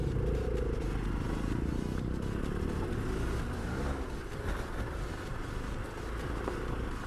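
Single-cylinder Hero XPulse 200 motorcycle engine running as the bike is ridden over rough off-road ground.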